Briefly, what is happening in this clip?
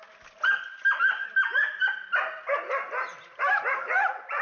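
Hunting dog baying at a wild boar.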